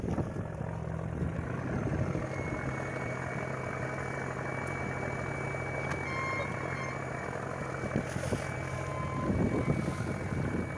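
Fishing boat's inboard engine running steadily, a low drone with a thin high whine over it, under wind and water noise.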